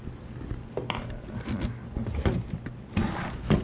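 Irregular knocks and clicks of a screwdriver working screws out of a plastic test-instrument case as the case is handled and turned over, with two louder knocks near the end.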